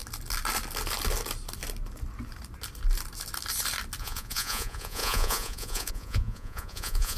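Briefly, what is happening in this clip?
Foil wrappers of Bowman baseball card packs crinkling and tearing open in the hands, with cards handled in between; irregular sharp crackles throughout.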